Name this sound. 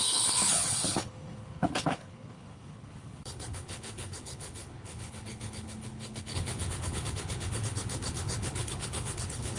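angle grinder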